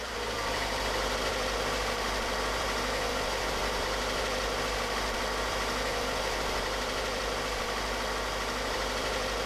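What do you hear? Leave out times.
Car engine cold-started.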